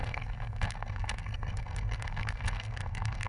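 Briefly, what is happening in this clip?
Gravel bike riding fast over a rough dirt forest road: a steady low rumble of wind and tyre noise on the handlebar-mounted microphone, with frequent rattles and crunches from the tyres and bike over dirt and stones.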